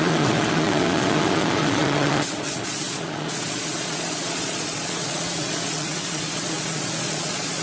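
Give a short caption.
Compressed-air paint spray gun hissing steadily while applying automotive colour coat, over a steady hum.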